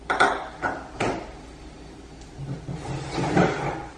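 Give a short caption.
Three sharp knocks of a cereal box and bowl being handled and set down on a granite kitchen countertop.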